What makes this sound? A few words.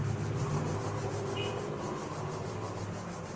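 dough rolling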